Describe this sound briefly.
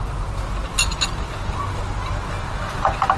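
Metal clicks of a wrench and feeler gauge on the rocker arms of a Cummins 5.9 L diesel during valve lash adjustment.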